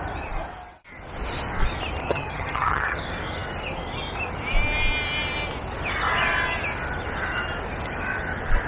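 Short, harsh animal calls, like a bird cawing, come twice: about four and a half seconds in and again right at the end. Between them are a few brief knocks over a steady outdoor background.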